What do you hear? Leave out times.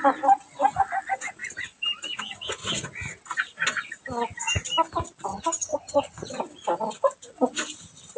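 Aseel chickens clucking, with many short low calls from the flock.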